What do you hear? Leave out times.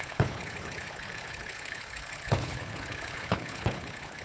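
Aerial firework shells bursting.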